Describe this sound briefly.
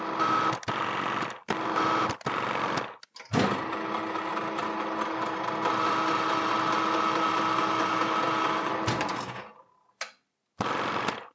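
Metal lathe running with a steady whine while a carbide insert single-point cuts a metric thread in a steel part.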